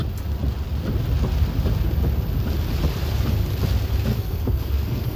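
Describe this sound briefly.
Heavy tropical-storm rain on a moving car, heard from inside the cabin: a steady hiss of rain on the windshield and body over a low rumble of the car and wind.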